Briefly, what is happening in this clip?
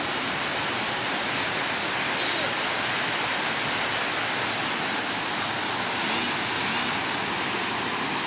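Fast mountain river rushing over boulders in white-water rapids: a loud, steady, unbroken rush of water.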